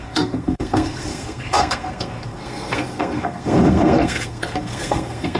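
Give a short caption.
Sheet-metal case of a three-burner camp stove being handled: a few light clicks and knocks.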